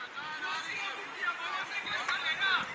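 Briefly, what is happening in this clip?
Several high-pitched children's voices calling and shouting across a football pitch, overlapping and fairly distant.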